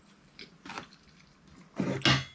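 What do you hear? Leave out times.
A person chewing a mouthful of beef steak close to the microphone, with many small, faint wet clicks and smacks.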